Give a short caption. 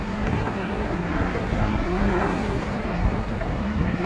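Wind buffeting the microphone over the rolling and rattling of an e-bike being ridden.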